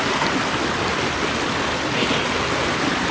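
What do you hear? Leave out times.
Small mountain creek running over rocks: a steady rush of flowing water.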